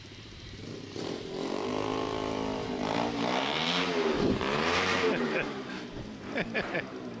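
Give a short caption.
Honda C90 Cub's small single-cylinder four-stroke engine running at low speed and slowing as the bike rolls across a fuel station forecourt to the pump.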